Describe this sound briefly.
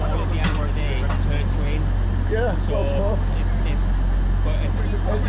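Steady low hum of a stationary LNER Azuma train standing at the platform with its doors open, with indistinct voices over it.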